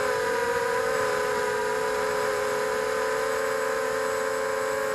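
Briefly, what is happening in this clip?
FPV drone's electric motors and propellers, heard from its onboard camera, making a steady buzzing whine.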